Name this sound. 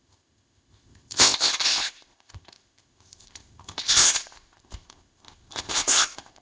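eating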